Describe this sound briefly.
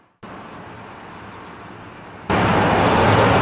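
Water vending machine dispensing.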